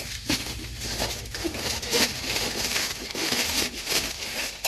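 Crinkling and rustling of something being handled close to the microphone, full of small irregular crackles, over a low rumble.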